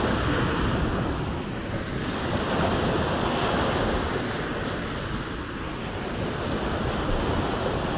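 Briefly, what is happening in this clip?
Surf on a sandy beach.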